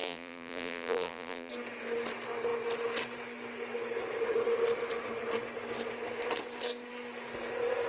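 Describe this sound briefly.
Hand-held immersion blender running in a pot of milky sauce: a steady motor hum that swells and eases as the blade head is moved through the liquid, with occasional light knocks.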